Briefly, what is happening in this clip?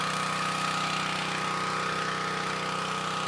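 A fire truck's engine running steadily, with a high whine over the drone.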